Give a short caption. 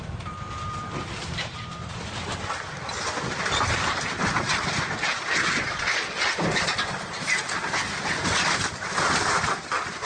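Hydraulic excavator's engine running while its arm rips and crushes the corrugated metal of a Quonset hut, with repeated crashing, crumpling and scraping of sheet metal and debris.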